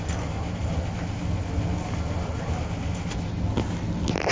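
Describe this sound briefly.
Plastic ring-track cat toy being batted and shoved about by a kitten: light clicks and rattles.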